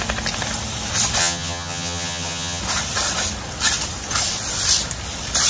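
Water from a garden hose spraying and splashing onto wet paving stones in short irregular bursts, with dogs' paws pattering on the wet ground.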